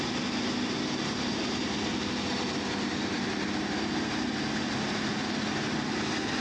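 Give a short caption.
Diesel engine of a crawler bulldozer, heard from on the machine, running steadily.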